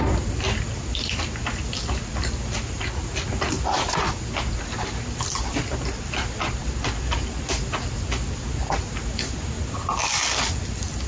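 Close-up chewing and biting of crisp pizza crust: scattered small crunches and mouth clicks, with a louder crunchy bite near the end.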